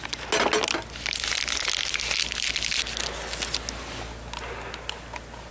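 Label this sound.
packet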